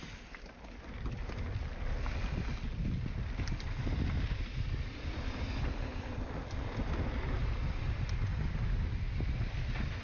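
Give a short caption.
Wind rushing over the microphone with a steady low rumble, as when riding fast down a mountain-bike flow trail.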